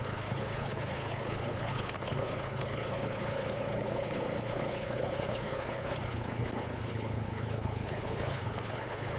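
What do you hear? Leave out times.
Honda Rubicon 520 ATV's single-cylinder engine running steadily under way on a dirt trail, with a steady rush of wind and track noise over it.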